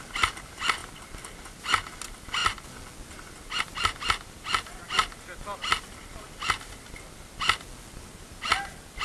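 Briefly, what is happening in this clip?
Airsoft guns firing single shots.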